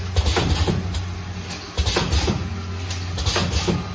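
Automatic vial filling and capping machine running: a steady low motor hum under an uneven series of clicks and knocks from its moving parts, about two a second.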